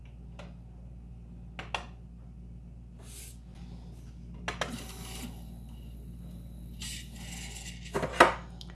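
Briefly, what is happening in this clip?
Scattered clicks of the Prusa MK3S+ LCD control knob being turned and pressed through the menus.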